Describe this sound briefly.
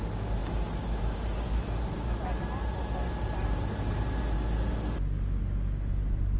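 A large vehicle engine idling with a steady low hum, with voices talking in the background.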